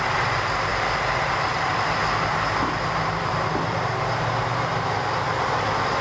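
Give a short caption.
JR Hachinohe Line diesel railcar pulling out of the platform: its diesel engine drones steadily under load.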